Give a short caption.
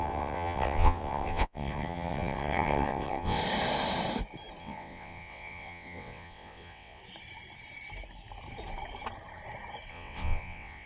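Scuba regulator breathing heard underwater.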